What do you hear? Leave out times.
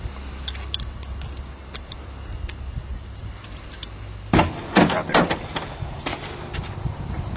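A van's sliding side door being handled: scattered small clicks and rattles.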